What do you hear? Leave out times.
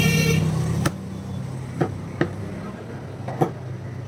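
A butcher's knife chopping country chicken into pieces on a wooden block: about six sharp, irregular chops.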